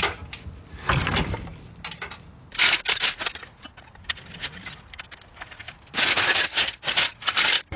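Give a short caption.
Irregular metallic clinks, rattles and scrapes from handling a steel engine hoist and its lifting gear.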